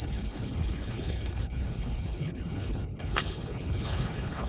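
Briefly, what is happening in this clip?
Night-time insect chorus in rainforest, a steady high-pitched trill that never lets up.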